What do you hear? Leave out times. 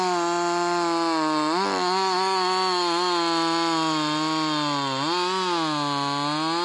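Maruyama 5100S two-stroke chainsaw cutting through hardwood logs at high revs. The engine pitch sags under load as the chain bites and recovers several times.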